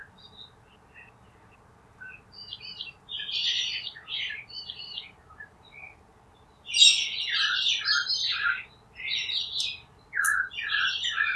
Sound effects > Animals
BIRDMisc 32bF Currawong Finch Robin Misc
Sound of birds singing on a suburban morning Recorded on a Zoom F3
morning, cockatoo, finch, rosella, field-recording, birdsong, birds, robin